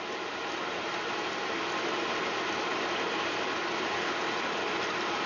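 Water and potatoes in a lidded stainless camping pot near the boil over burning solid fuel tablets: a steady hiss and simmer with fine ticking, growing slightly louder.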